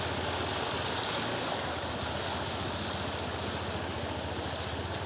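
Motorcycle engine running steadily at low speed while the bike rides through floodwater, under an even rushing noise.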